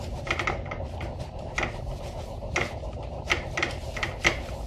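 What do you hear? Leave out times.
Hands and a cloth shop towel rubbing over a Brembo brake caliper.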